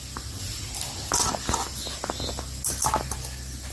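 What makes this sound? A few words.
dog bowl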